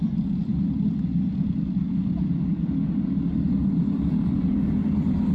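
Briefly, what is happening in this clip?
A pack of racing karts with small single-cylinder engines running steadily as they race by.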